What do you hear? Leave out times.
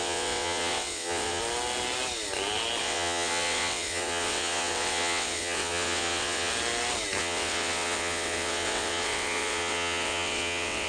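Stihl 070 two-stroke chainsaw with a long bar ripping a log lengthwise into beams.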